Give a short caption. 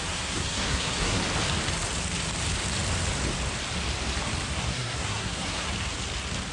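Water rushing and splashing around an inflatable tube as it slides down a water slide, a steady, loud rush with a heavy low rumble from the flow and air buffeting the microphone.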